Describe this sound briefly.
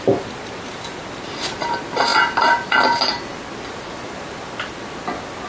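Stainless steel screw cap of an insulated water bottle being unscrewed.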